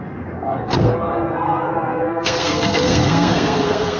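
A Toyota Corolla Altis's door shuts with a single thud about a second in. About a second and a half later the engine starts and keeps running.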